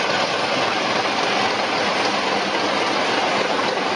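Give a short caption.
Sulzer Type 2 (Class 24) diesel-electric locomotive's six-cylinder Sulzer engine idling steadily, heard close up beside the engine-room grilles while the locomotive stands waiting.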